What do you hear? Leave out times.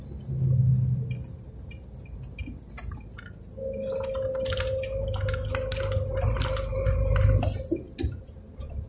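Inside the cab of a moving Iveco semi-trailer truck: low engine and road rumble that swells and fades, with frequent clicks and rattles from the cab.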